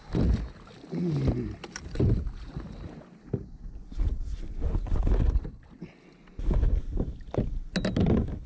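Irregular splashing and knocks against a kayak hull as a hooked shark thrashes at the side of the boat while it is being handled.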